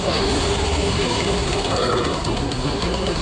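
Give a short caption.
A BMX bike rolling across a tiled floor, its rear hub's freewheel ticking as it coasts, over a steady indoor hum.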